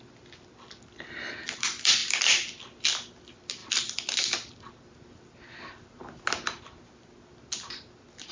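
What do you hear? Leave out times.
Kitchen scissors snipping through a cooked lobster tail's shell, and the shell being cracked and pulled apart by hand.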